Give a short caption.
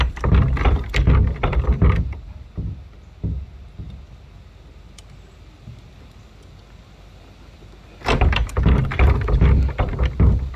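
Master Lock dial combination padlock being yanked down again and again on sticks wedged in its shackle, rattling and knocking against a metal gate latch: repeated attempts to pull it open.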